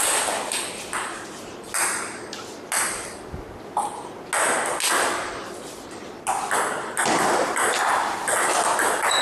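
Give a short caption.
Table tennis ball clicking off the bats and the table in quick rallies, with short breaks between points.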